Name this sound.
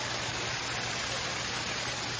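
waterfall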